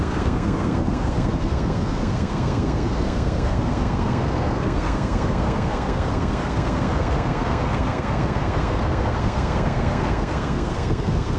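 Steady wind rushing over the microphone of a camera on a car moving at road speed, with low road noise underneath.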